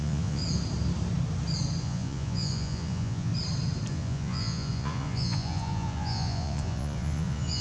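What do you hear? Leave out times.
Low rumble of wind on the microphone.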